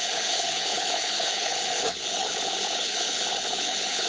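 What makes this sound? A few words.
milling machine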